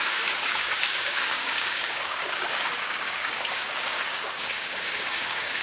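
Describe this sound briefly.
Steady, even hiss of running water, with no distinct splashes or drops standing out.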